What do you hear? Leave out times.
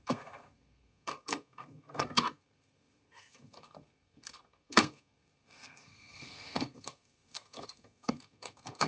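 Irregular clicks, knocks and rattles of a plastic CD loader mechanism against the sheet-steel chassis of a Sony micro hi-fi as it is worked loose and lifted out by hand, with softer scraping between the knocks.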